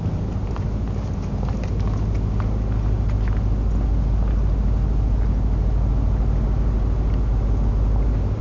Berlin: Vermessungspunkt Friedel- / Pflügerstraße - Klangvermessung Kreuzkölln ::: 08.09.2010 ::: 01:57